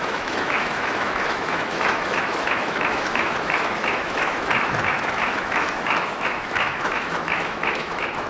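Small audience of a few dozen people applauding steadily.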